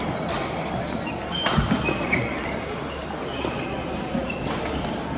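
Badminton rally: several sharp racket strikes on the shuttlecock, the loudest about one and a half seconds in with a low thud of a footfall, and short shoe squeaks on the court floor, over a steady murmur of voices in a large hall.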